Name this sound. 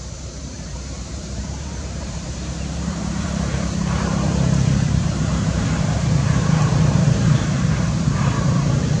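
vehicle engine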